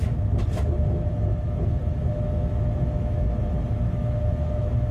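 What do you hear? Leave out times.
Bombardier Traxx class 186 electric locomotive running light at slow speed, heard from the cab.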